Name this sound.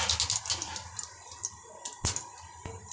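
mustard seeds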